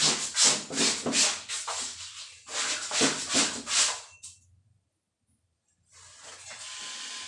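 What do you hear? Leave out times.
Wet laundry scrubbed by hand.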